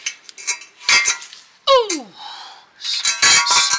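Ratcheting wrench clicking in quick runs as it turns an oxygen sensor out of a catalytic converter, with the sensor breaking loose about halfway through. A fast run of clicks follows near the end.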